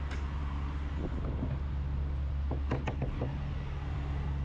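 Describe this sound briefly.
A big truck's diesel engine running steadily, heard from inside the cab, with several sharp knocks and rattles over it.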